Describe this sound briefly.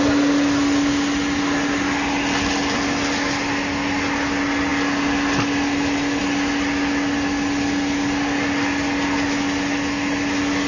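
110 V 400 Hz aircraft backpack vacuum cleaner running steadily, a constant whooshing with a strong steady hum, as its floor nozzle is pushed over carpet.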